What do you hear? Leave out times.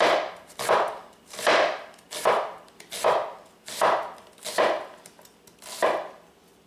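Chef's knife slicing a red onion into thin half-moons on a wooden cutting board.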